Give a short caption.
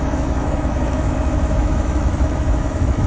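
Dynapac single-drum road roller's diesel engine running steadily, heard close up.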